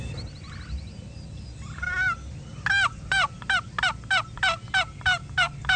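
Wooden turkey box call scraped by hand, giving a run of hen yelps to call in a spring gobbler. It begins with a single note about two seconds in, then about eleven evenly spaced yelps at roughly three a second.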